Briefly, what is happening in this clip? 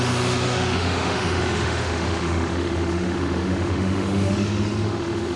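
Nissan GT-R R35's twin-turbo V6 running through an Armytrix aftermarket exhaust as the car drives past at low speed, a steady exhaust note.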